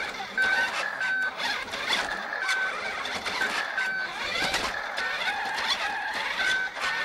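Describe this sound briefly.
Radio-controlled toy car running, its small electric motor and gears whining, with the pitch sliding up and down as it speeds up and slows. Irregular sharp clicks and knocks come from the car running over the floor.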